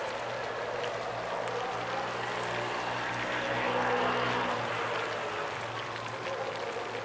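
Steady outdoor ambience: a low hum under a wash of noise that swells briefly about halfway through.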